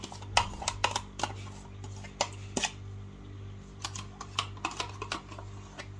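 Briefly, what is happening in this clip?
Spoon clicking and scraping against plastic as yogurt is spooned onto raw beef pieces in a plastic container: irregular light taps, some louder than others.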